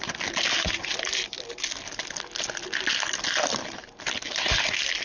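Shiny foil wrappers of 2016 Panini Donruss Soccer card packs crinkling and crumpling in the hands, in several short spells with a couple of sharp clicks.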